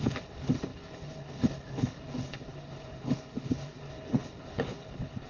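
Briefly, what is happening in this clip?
A knife chopping food on a plastic cutting board, slicing luncheon meat and carrot, each stroke a sharp knock of the blade on the board.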